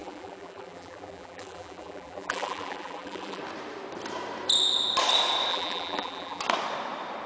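Badminton rally in a sports hall: several sharp racket strikes on the shuttlecock, each ringing briefly in the hall, with high squeaks of shoes on the court floor in the middle of the rally, the loudest part.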